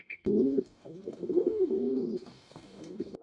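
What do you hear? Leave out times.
An eagle's rapid, high chattering call, heard in two bursts.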